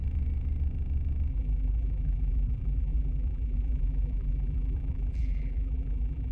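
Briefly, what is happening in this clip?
Steady low rumble of a car heard from inside its cabin.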